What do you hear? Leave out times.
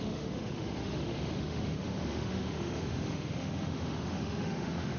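Steady road traffic passing close by on a busy highway, mostly motorcycle engines, with a truck among them.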